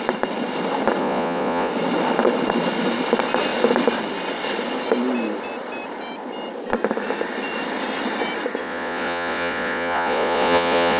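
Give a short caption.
Wind rushing over the microphone of a camera on a flying paraglider, swelling and easing. Sharp clicks and knocks come through it throughout, with faint short high beeps now and then.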